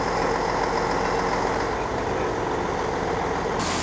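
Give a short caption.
Vehicle engines idling steadily, a heavy truck engine among them.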